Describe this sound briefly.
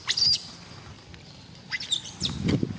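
Young macaques squealing: several short, shrill, high-pitched bursts.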